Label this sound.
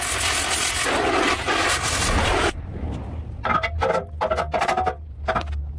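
power tool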